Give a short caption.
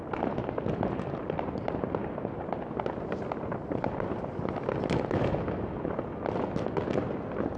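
Fireworks display going off.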